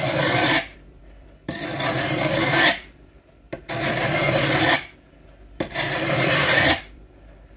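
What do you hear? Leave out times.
Steel sheath knife being pushed along a sharpening stone in four slow strokes to sharpen its curved edge.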